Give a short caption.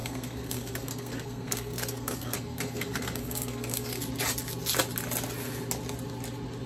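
Comic book in a clear plastic sleeve being handled and turned over: faint crinkling and rustling of the plastic, in scattered bursts, over a steady low hum.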